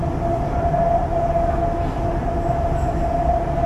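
Shanghai Metro 07A02 electric multiple unit running at a steady speed, heard from inside the car: a constant low rumble with a steady whine of unchanging pitch.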